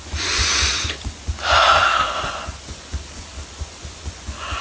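A woman breathing deeply: one breath early on, a second about two seconds in, and a faint third near the end.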